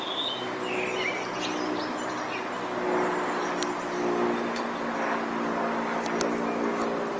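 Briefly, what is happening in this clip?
A steady, multi-toned drone of a distant motor.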